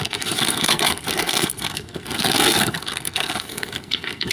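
Plastic snack packet being cut open with scissors and crinkling as it is handled, in uneven bursts of rustling.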